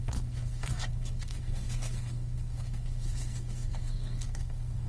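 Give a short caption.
Hands handling trading cards and a foil card-pack wrapper. There are a few light clicks and taps.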